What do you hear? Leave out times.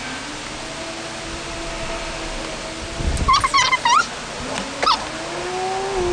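A house cat calling.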